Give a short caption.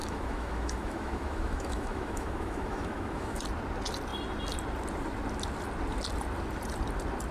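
Close-miked eating sounds.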